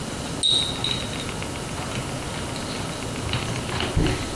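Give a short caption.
Small metal clicks and clinks of a Sachs 5-speed internal gear hub's parts being handled: the ring gear being worked onto the planetary gear cage. The clicks come scattered.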